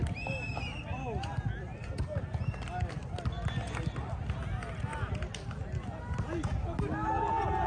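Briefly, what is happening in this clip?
Volleyball players and onlookers calling out and shouting during a grass volleyball rally, with sharp smacks of hands hitting the ball.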